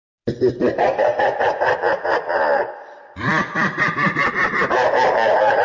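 Laughing in two long bouts of rapid ha-ha-ha pulses, about five a second, with a short break about three seconds in.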